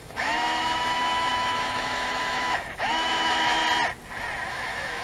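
DeWalt cordless electric screwdriver motor running in two bursts, about two and a half seconds and then about one second, with a steady whine, as it drives screws into the RC truck's plastic parts.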